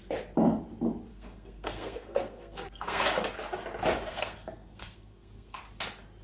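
Paper tea-bag sachet rustling and being torn open, loudest in the middle. Around it come a few knocks and light clicks of handling on a wooden tabletop, the sharpest knock about half a second in.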